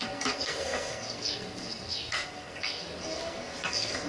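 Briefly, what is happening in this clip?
Small birds chirping in the background, many short falling chirps, with a few sharp clicks of a metal fork and spoon against the tray as noodles are lifted.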